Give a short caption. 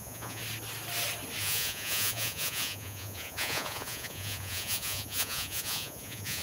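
White cardstock being folded by hand along scored lines and pressed flat at each crease: faint rustling, rubbing and sliding of the card, with small scrapes throughout.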